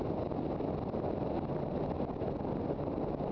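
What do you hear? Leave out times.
Riding a Yamaha TZR250 two-stroke twin motorcycle: wind rushing over the microphone with a steady engine note underneath.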